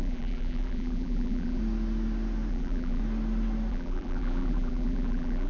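Steady low electrical or appliance hum at one constant pitch, with no clear sound of the spooning.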